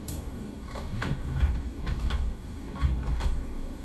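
Computer keyboard keys clicking: an irregular run of a dozen or so keystrokes, with a few duller thuds among them.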